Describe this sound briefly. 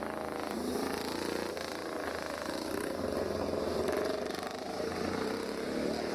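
Vintage racing motorcycles passing one after another on a street circuit, their engines revving up and down as each goes by.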